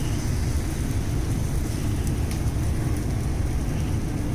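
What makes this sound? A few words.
rumble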